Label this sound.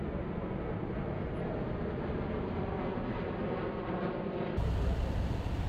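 passing traffic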